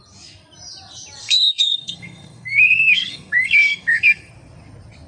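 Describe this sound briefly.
Oriental magpie-robin singing in separate loud whistled phrases. There are sharp high notes, a fast run of varied notes, and repeated down-slurred whistles, with short pauses between phrases.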